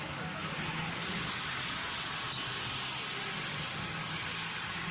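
Steady hubbub of an arena celebration: indistinct voices and shouts under an even rushing hiss, with no single loud event.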